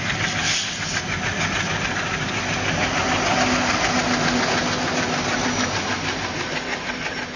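Twin ALCO WDG3A diesel locomotives chugging as they pass at speed. The engines grow louder as they approach, are loudest about three seconds in, then ease a little as the coaches follow.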